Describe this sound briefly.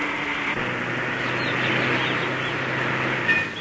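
A bus engine running with a steady hum as the bus approaches.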